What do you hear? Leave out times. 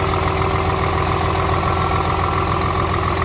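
Scania R 450 truck's 13-litre inline-six diesel engine idling steadily.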